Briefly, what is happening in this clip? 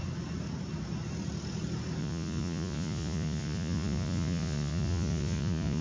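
Low, steady engine rumble of distant motor traffic or a passing aircraft, slowly growing louder.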